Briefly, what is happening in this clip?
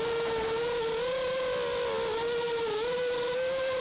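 Brushless motors and propellers of a TBS Source One FPV quadcopter (iFlight Xing 2306 2450 kV motors turning Gemfan 5040 props).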